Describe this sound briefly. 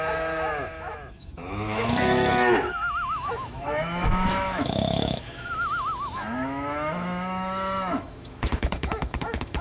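Cattle mooing: a series of calls, a few noisy bursts between them.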